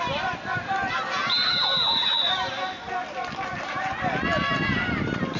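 Spectators shouting and calling out during a running play, with a referee's whistle blown once for about a second, about one and a half seconds in.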